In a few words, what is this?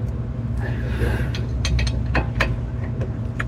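hand tools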